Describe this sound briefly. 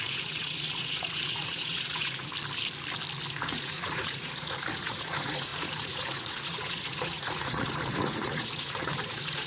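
Bathtub tap running steadily, water pouring into a filling tub.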